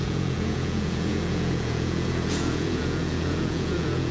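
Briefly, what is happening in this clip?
Motorcycle engine running at low riding speed with a steady rumble.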